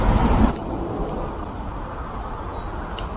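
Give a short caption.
Small birds chirping repeatedly over a faint, steady outdoor hiss.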